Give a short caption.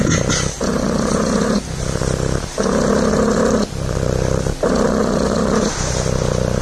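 Devon Rex cat purring steadily.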